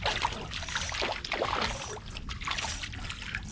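Light, irregular splashing and trickling of water beside a small boat as a hooked crappie is drawn up toward the surface.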